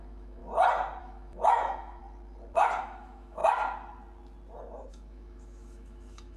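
A dog barking: four loud barks about a second apart, then a fainter one about five seconds in.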